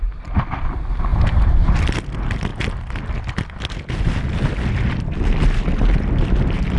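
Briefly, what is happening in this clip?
Sea water sloshing and splashing right at a GoPro at the surface as a bodyboarder paddles out through choppy sea, with many sharp splashes over a heavy rumble of wind and water on the microphone.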